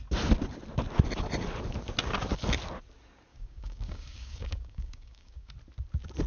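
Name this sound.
handling noise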